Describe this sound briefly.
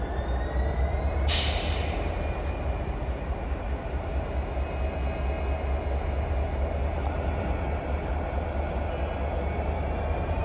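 Union Pacific GP60 and GP40-2 locomotives' EMD two-stroke V16 diesels running as a slow freight train passes.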